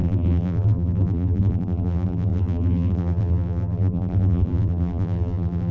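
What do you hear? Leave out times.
Electric motor and propeller of a Carbon-Z Cessna 150 RC model plane buzzing steadily in flight.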